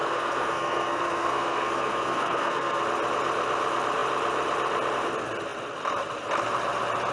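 Truck-mounted crane's engine running steadily while it hoists a stone load. The engine note dips briefly about five and a half seconds in, then picks up again.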